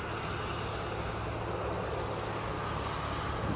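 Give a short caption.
Steady low engine drone with a constant hum, slowly getting louder.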